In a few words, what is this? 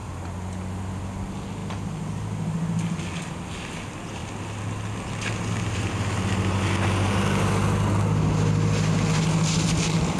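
engine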